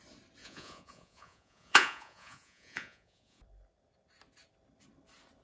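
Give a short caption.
Handling noise from a cordless circular saw that is not running, on cardboard packaging. Soft rustling and light clicks come first.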